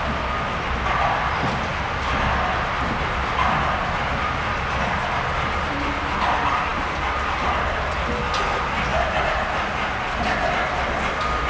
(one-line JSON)
{"title": "Poznan, Ogrody district, near Rusalka lake - underpass", "date": "2014-03-29 15:34:00", "description": "recording in an underpass commonly used by strollers and runners on their way to Rusalka lake. conversations, tick-tocks of bike gears, dog puffing, excavator working in the distance. nice, lush reverb.", "latitude": "52.42", "longitude": "16.89", "altitude": "75", "timezone": "Europe/Warsaw"}